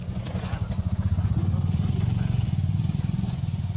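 A small engine running with a fast, even pulse, growing louder to a peak about two seconds in and then easing off, like a motorbike passing by. Under it runs a steady high-pitched insect drone.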